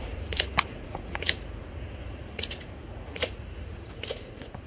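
Scattered sharp clicks and light knocks at uneven intervals, clustered in the first second and a half and then every second or so, from an airsoft player's rifle and gear knocking about and his steps in dry grass as he moves crouched.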